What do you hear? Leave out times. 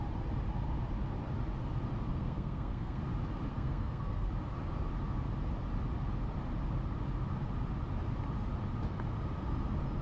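Alstom Metropolis metro train running steadily at about 85 km/h: a constant deep rumble of wheels on rail, heard from inside the train, with faint whining tones above it.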